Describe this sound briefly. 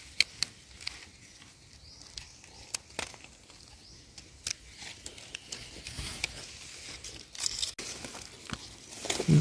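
Dry leaf litter and forest soil rustling and crackling as hands pluck wild chanterelle-type mushrooms from the ground, with scattered small snaps and a few louder knocks.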